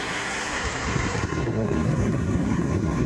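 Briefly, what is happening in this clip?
A few light plastic clicks as a concentrator nozzle is fitted onto a Remington D3190 ionic hair dryer.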